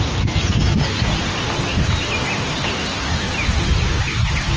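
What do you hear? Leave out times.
Outdoor meadow ambience.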